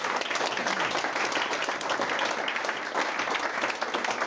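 Small audience of seated guests applauding: dense, steady hand-clapping.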